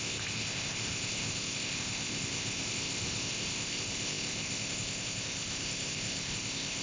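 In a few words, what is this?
air hiss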